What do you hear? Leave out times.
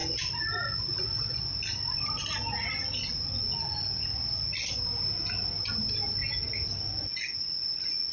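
Outdoor ambience.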